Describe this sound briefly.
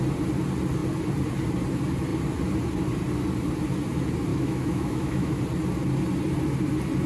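Steady low rumble and bubbling of chicken pieces boiling hard in water in a stainless steel pan on a gas burner.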